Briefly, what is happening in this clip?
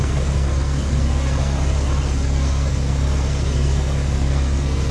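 A sailboat's engine running steadily, a constant low drone.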